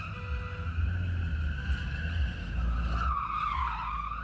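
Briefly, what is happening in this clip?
A car drifting, its tyres squealing in long wavering skids over the low rumble of the engine.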